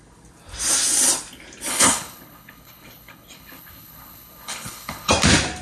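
A person slurping noodles twice, then a stainless steel mixing bowl set down hard on a countertop with a loud clank about five seconds in, the metal ringing on briefly.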